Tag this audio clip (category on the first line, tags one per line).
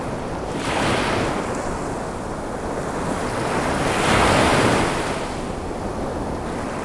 Soundscapes > Nature
ambience
beach
field-recording
northern-sea
sea
water
waves